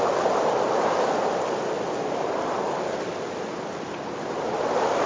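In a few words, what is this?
lake waves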